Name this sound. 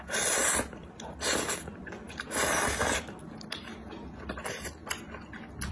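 noodle slurping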